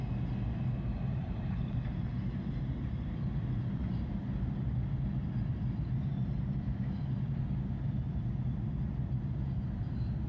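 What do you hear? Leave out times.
R142 subway train running away down the tunnel, its rumble slowly fading.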